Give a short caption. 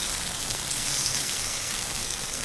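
Meat sizzling on a hot griddle plate over a grill.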